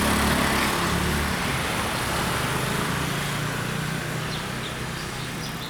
Mingde St., 彰化縣花壇鄉 - in the railroad crossing
in the railroad crossing, Bird call, Traffic sound, The train passes by
Zoom H2n MS+ XY
Huatan Township, Changhua County, Taiwan, March 2017